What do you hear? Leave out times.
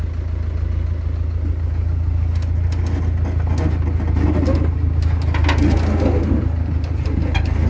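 Engine of an off-road FSO Polonez running as the car drives over a rough dirt track, heard from inside the cabin.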